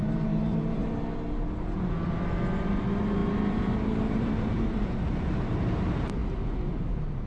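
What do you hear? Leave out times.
Honda Civic Type R FK8's 2.0-litre turbocharged four-cylinder engine at full throttle on a race track, heard from inside the cabin.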